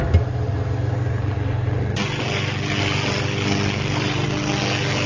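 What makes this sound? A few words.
pot lid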